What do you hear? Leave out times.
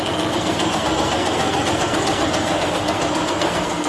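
Honda NSR two-stroke engine idling steadily, with no revving.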